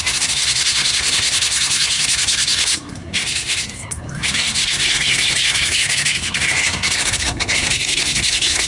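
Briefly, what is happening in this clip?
A steel scissor blade being honed by hand on a round sharpening stone: a steady, hissing scrape of steel on stone, broken by brief pauses between runs of strokes.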